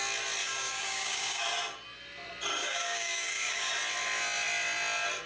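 Jet 8-inch bench grinder with a 1 hp motor grinding a metal rod: a harsh, loud grinding over the motor's steady hum. The rod is lifted off briefly about two seconds in, then a second pass runs until shortly before the end. The wheel keeps its speed under the load.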